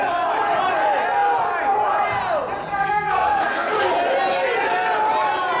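Several voices shouting and calling over one another without a break, the way coaches and spectators yell from the side of a wrestling mat.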